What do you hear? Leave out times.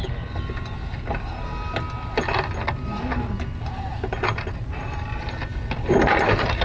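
Floor jack rolled across a concrete garage floor into place under the axle.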